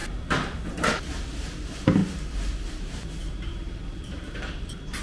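A few short knocks and clatters, the loudest about two seconds in, from a sliding glass door being opened and dishes being handled on a table, over a low steady hum of the room.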